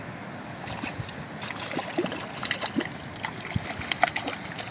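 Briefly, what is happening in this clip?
A small hooked fish splashing at the surface in shallow water as it is reeled in to the shore.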